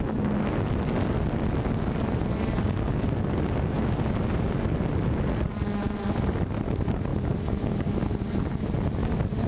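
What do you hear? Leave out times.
A drone's motors and propellers humming steadily, picked up by the camera it carries, with wind rushing over the microphone. The hum wavers slightly in pitch and strength as it flies.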